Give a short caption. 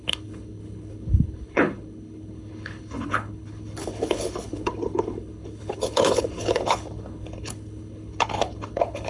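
Hands handling small plastic toy containers.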